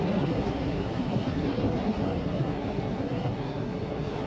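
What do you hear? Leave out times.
Steady road and wind noise of a car on the move: an even, dense rush, heaviest in the low range, with no engine note standing out.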